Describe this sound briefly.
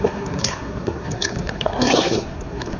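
Close-miked wet chewing and lip smacks of soft pig brain in red chili oil.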